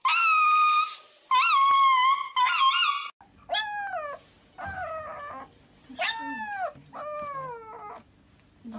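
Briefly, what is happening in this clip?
Husky puppies howling and crying while held down.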